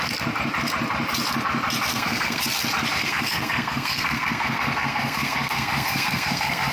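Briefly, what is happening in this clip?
A small engine running steadily with a rapid, even beat that holds throughout.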